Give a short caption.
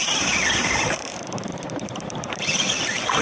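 Small waves slapping and sloshing against a kayak hull in irregular surges, with wind on the microphone and a few sharp knocks of gear on the boat.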